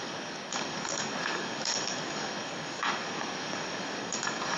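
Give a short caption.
Scattered faint clicks of a computer keyboard and mouse: a few isolated keystrokes.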